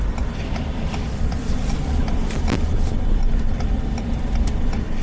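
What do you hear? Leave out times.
Snow-plow pickup truck's engine working, heard from inside the cab, a heavy low rumble that swells and fades as the truck pushes snow. A few sharp clacks cut through it.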